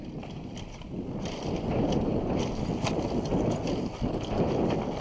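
Mountain bike riding down a rocky dirt trail: tyres rolling over dirt and stones, with scattered knocks and rattles from the bike, getting louder about one and a half seconds in as the speed picks up. Wind rushes over the helmet camera's microphone.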